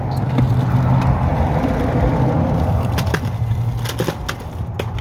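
Homemade automatic candy dispenser running, with a steady whirring hum and candy rattling. A few sharp clicks come in the second half as pieces drop into a plastic bucket.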